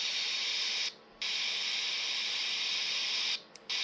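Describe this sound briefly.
Quansheng UV-K5 handheld radio hissing with receiver static through its speaker, squelch open and no signal coming in while it is tuned for air band traffic. The hiss cuts out briefly about a dozen times at uneven moments, with a faint low steady hum underneath.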